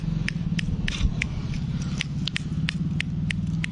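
Footsteps on a dry, leaf-strewn dirt path: short, crisp crunches and clicks about three to four times a second, over a low steady hum.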